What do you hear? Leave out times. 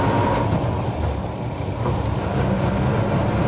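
Route bus running, heard from inside the passenger cabin: a steady engine hum with road noise.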